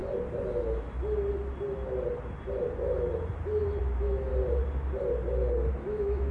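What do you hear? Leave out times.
Oriental turtle dove singing.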